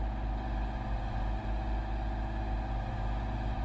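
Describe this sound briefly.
County 1454 four-wheel-drive tractor's diesel engine running steadily under load while pulling a four-furrow reversible plough, heard close up beside the engine. The engine note holds constant throughout.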